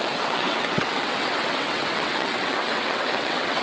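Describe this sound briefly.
Overflowing river in flash flood: a muddy torrent rushing and churning past, a steady, dense sound of heavy moving water.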